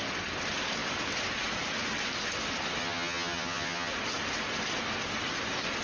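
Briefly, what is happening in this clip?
Steady rain falling on wet pavement: a constant hiss with occasional louder drop ticks.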